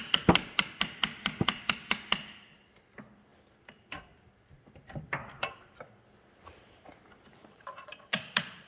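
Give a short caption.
Hammer striking a steel chisel wedged in the joint of a 1936 Caterpillar RD-4 brake band, driving the bolted top section of the band apart.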